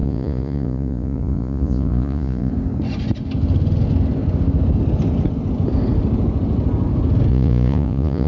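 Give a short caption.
Motorcycle engine idling steadily.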